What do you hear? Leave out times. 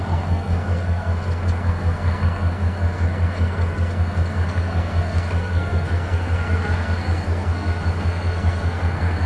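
Union Pacific yard switcher locomotives' diesel engines running as they pull a train slowly past: a low steady drone with a regular pulsing throb.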